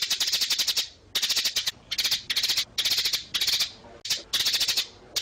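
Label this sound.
sparrow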